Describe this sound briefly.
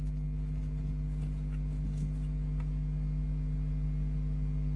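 Steady electrical hum from the nest-box camera's audio line, a low drone with a constant buzz above it, with a few faint clicks from movement in the box.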